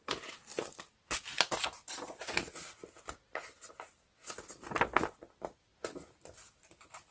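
Paper pages of a small vintage children's picture book rustling and crinkling as they are handled and turned, in quick irregular crackles that thin out near the end.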